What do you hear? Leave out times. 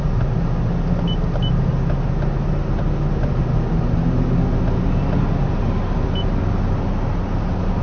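2020 Lexus ES 350's 3.5-litre V6 idling with a steady low hum, heard from inside the cabin.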